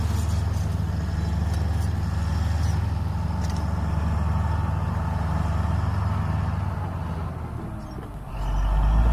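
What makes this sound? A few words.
bulldozer engine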